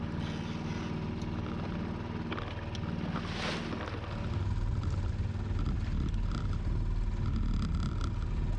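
Boat's outboard motor running steadily at trolling speed, about three miles an hour; the low rumble grows louder about halfway through.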